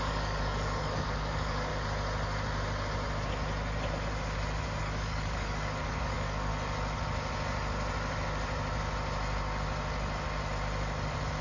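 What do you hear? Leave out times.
Caterpillar D5H crawler dozer's diesel engine, a six-cylinder Cat 3306, running steadily at idle.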